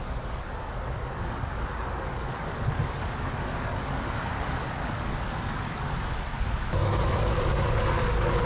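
Outdoor ambience of wind on the microphone with a steady high insect drone. About six and a half seconds in it switches abruptly to a louder low rumble with a steady droning hum.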